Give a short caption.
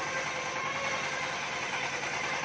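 Homemade circular saw bench ripping a teak slab lengthwise, with a large blade cutting steadily through the wood under a continuous machine drone.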